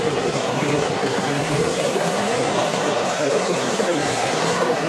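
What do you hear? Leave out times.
Several demolition derby car engines revving hard at once, their pitches rising and falling as the cars push against each other with wheels spinning in the dirt.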